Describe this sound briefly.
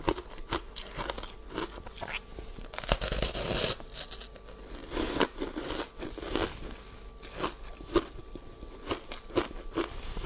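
Haoqi crunchy foam block ice, thickly coated in matcha powder, chewed close to a clip-on microphone.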